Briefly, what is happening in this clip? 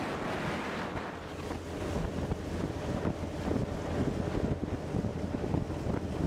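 Passenger express boat under way at speed: steady engine rumble under rushing water from the wake, with heavy wind buffeting on the microphone.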